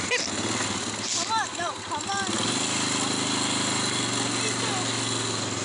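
Small engine of a ride-on vehicle running steadily as it moves across grass, its hum dipping for a couple of seconds early on and then coming back even. A woman laughs near the start.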